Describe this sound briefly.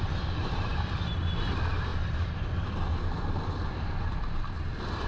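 Wind buffeting the microphone of a body-mounted action camera on a snowboarder riding at speed, with the rush and scrape of the snowboard's edges carving over groomed snow.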